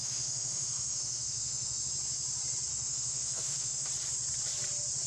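Insects shrilling steadily in a high, unbroken drone, over a low pulsing hum, with a few faint rustles and clicks in the second half.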